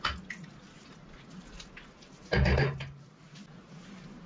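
Silicone spatula stirring a wet egg, potato, broccoli and tuna mix in a glass bowl: faint scraping, a sharp click near the start and a louder clunk against the glass about two and a half seconds in.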